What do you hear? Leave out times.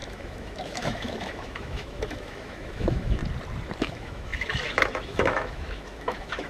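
Sea water lapping against the rocks of a breakwater.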